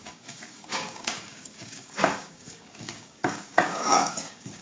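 Soft boiled food being mashed in an earthenware bowl: irregular knocks and scrapes of the masher against the bowl, with no steady rhythm.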